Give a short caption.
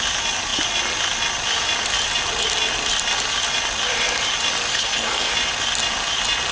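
Bicycle riding along rough asphalt: a steady rushing noise of tyres on the road and wind, with a few faint ticks and rattles.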